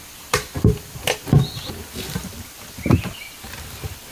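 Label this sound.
wood chopping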